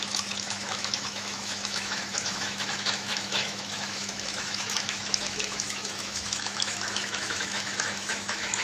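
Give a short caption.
Small tabletop waterfall fountain running: water trickling and splashing down its cement rock steps into the pool, a steady, even patter. Under it runs a steady low hum from the fountain's small water pump.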